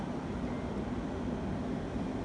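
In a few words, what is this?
machinery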